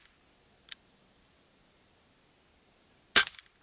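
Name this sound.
air pistol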